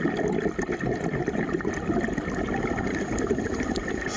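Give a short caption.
Scuba diver breathing through a regulator underwater.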